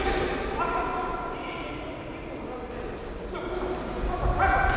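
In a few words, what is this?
voices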